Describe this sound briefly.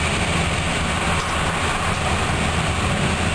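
Train running along the track, heard from the driver's cab: a steady low engine drone with rolling noise.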